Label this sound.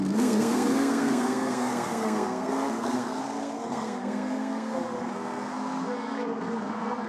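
car engine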